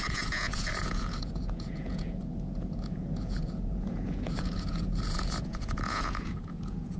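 Scratchy rustling noises in a few short bursts, near the start and again about four and a half to five and a half seconds in, over a low steady hum.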